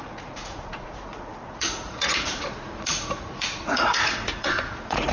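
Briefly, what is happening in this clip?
Sharp metallic clicks and clinks of a torque wrench being ratcheted and fitted on the lower cylinder hold-down nuts of a Franklin 165 aircraft engine.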